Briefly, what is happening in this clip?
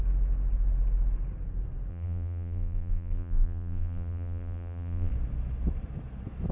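Moving car heard through an open side window, with wind buffeting the microphone.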